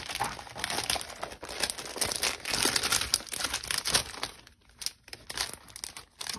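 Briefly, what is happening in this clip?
Clear plastic packaging sleeve crinkling and crackling as it is handled and a sticker sheet is slid out of it, irregular and on and off.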